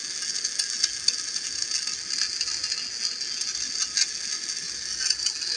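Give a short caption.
A few clicks and knocks.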